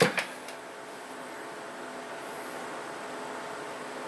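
A few short plastic knocks in the first second as a yellow road barricade lamp is handled, then a steady low hum from the running desktop computers' fans.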